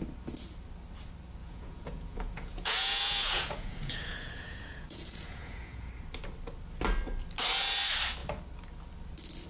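Small cordless electric screwdriver running in two short bursts, about three and eight seconds in, backing screws out of a Roomba's motherboard. Light clicks come between the bursts.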